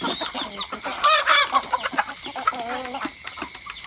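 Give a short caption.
A flock of hens and roosters clucking and calling as they feed, with many short clicks in between.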